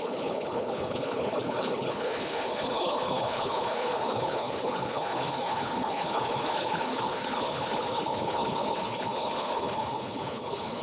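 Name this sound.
turbine engine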